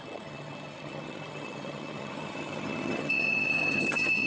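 Class 350 electric train's running noise slowly growing louder. About three seconds in, its door-release warning sounds: a loud, steady high-pitched beep, broken briefly, as the door open button is pressed.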